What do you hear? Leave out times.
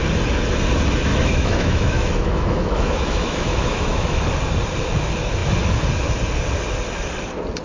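Wind rushing and buffeting over the microphone of a moving bicycle, over continuous road and traffic noise.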